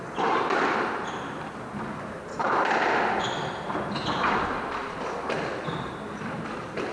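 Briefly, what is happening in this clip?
Squash rally.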